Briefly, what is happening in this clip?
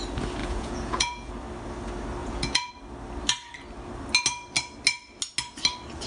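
Metal spoons clinking against each other and the bowl while mashing soft cooked apples into applesauce.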